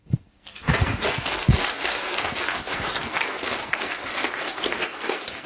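Audience applauding: a crowd of people clapping, starting about half a second in after a brief quiet.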